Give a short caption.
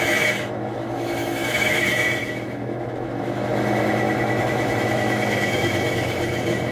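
Wood lathe spinning a large wooden mortar blank while a hand-held turning chisel cuts into it. Under the lathe's steady hum.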